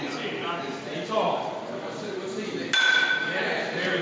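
A metal baseball bat striking a ball once, about three seconds in: a sharp crack followed by a high ringing ping that fades within about half a second. Voices murmur in the room before the hit.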